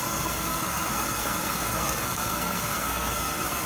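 Steady low hum with a faint hiss from the stovetop, where a lidded pan of tomato sauce is simmering.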